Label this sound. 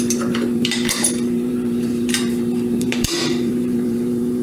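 metal parts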